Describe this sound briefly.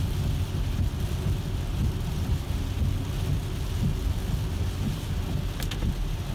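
Heavy rain on the car and tyres on a wet highway, heard from inside a Tesla's cabin.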